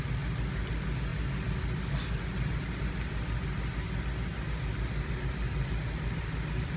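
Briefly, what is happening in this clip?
Steady low hum of a running motor, with a fast, even pulse.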